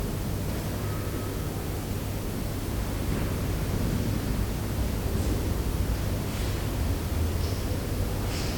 visitors, church bells
the city, the country & me: july 25, 2010